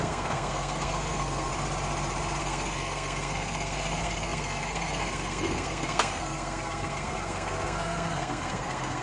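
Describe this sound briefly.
Side-loading garbage truck's diesel engine running while its hydraulic arm tips a wheelie bin into the hopper and lowers it back to the kerb, with a steady hydraulic hum.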